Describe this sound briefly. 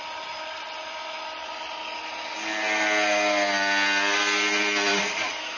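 Cordless angle grinder cutting through a snowmobile's plastic snow flap, its motor whining in three long runs with quieter gaps between.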